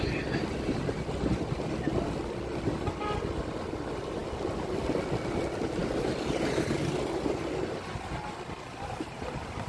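Vehicle driving along a town street: a steady engine and road rumble, easing slightly near the end.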